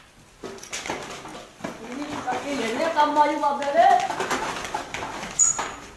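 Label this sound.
voice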